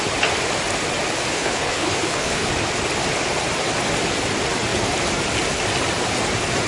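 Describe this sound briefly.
Heavy monsoon rain falling steadily on a street and running water, heard as an even hiss.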